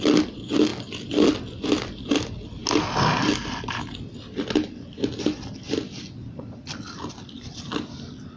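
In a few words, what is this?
ice chewing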